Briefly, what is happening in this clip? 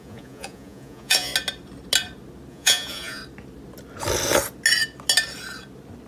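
Metal spoon clinking and scraping against a white ceramic bowl in sharp, irregular strokes, scooping up the last of the frozen soft-persimmon pulp. A few longer, noisier sounds come in between the clinks.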